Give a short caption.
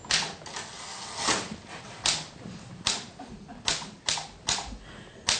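Typewriter keys clacking in quick, irregular runs of strokes, some strokes louder than others.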